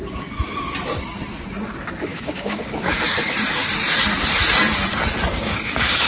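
Cooking oil hissing on a hot Blackstone griddle top as it is wiped around with a paper towel to season the surface. Faint at first; a steady hiss sets in about three seconds in.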